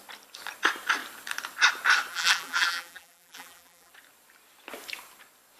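Close-up eating sounds: a person biting, crunching and sucking on sauced pieces of cooked lobster shell, in clustered bursts between about a half and three seconds in, with a few softer sounds near the end.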